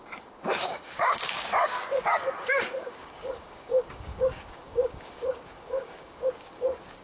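A large black dog barks several times in a quick burst, then footsteps crunch through snow in an even rhythm of about two steps a second as the dog and a person walk on together.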